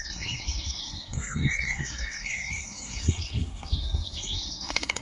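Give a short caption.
Garden birdsong: several small birds chirping and trilling.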